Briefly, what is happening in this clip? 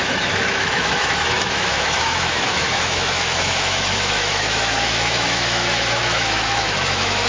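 An old four-wheel-drive jeep's engine running steadily, heard from inside the cab, over the rough rushing noise of its wheels on a wet riverbed.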